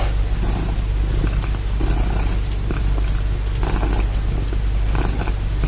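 Domestic cat purring steadily while held close in someone's arms.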